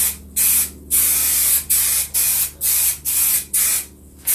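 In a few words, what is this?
aerosol spray can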